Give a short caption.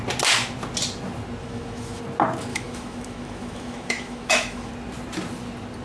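Wooden spatula knocking against a stainless steel saucepan while stirring thick curry sauce.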